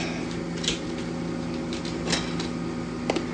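Three light clicks and taps from kitchen items being handled, spaced about a second apart, over a steady low hum.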